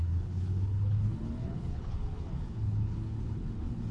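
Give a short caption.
Car driving, heard from inside the cabin: a steady low engine and road rumble.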